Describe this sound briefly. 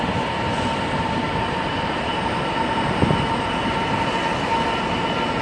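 Class 66 diesel-electric freight locomotive hauling a freight train on its approach, growing slowly louder as it nears. Steady high-pitched squealing tones ring over its rumble throughout.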